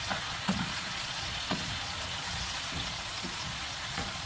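Sliced kabocha squash sizzling as it stir-fries in oil in a nonstick frying pan. A metal spoon scrapes and clinks against the pan a few times as it is stirred.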